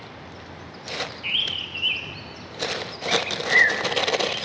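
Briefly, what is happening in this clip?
Birds chirping a few short times.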